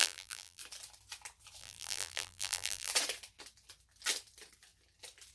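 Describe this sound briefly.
Foil wrapper of a Pokémon card booster pack being torn open and crinkled by hand: a series of irregular rips and crackles.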